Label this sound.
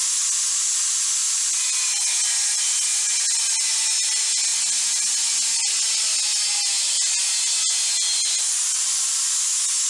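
angle grinder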